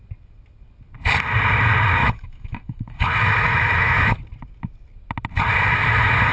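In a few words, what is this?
garden hose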